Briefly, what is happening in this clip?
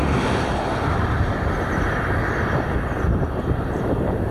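Steady low rumbling, rushing noise of wind buffeting the microphone.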